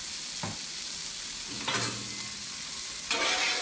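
Asparagus sizzling in hot bacon grease on a Blackstone flat-top griddle. About three seconds in the sizzle jumps louder as the spears are tossed and scraped across the griddle with metal spatulas.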